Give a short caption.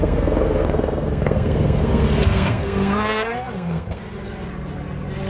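Rally car engine coming up the gravel stage at speed, getting louder.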